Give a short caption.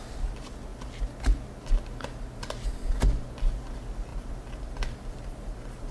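A stack of cardboard trading cards being flipped through by hand: irregular light clicks and slides of card against card.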